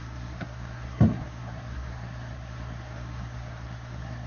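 Steady low hum of the recording setup, with a faint click about half a second in and a short thump about a second in.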